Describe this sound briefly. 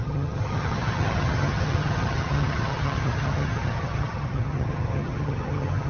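Car wash tunnel equipment heard from inside a car's cabin, over a steady low rumble.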